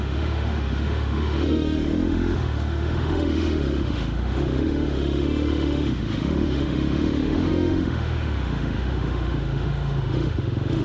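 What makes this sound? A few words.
dirt bike engine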